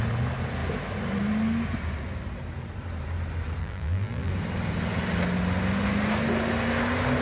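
Land Rover Discovery II engine revving under load as it pushes through deep mud. Its pitch rises about three and a half seconds in, holds high, then eases off near the end, over the sound of tyres churning and splashing through mud.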